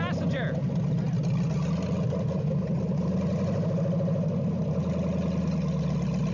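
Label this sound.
buggy engine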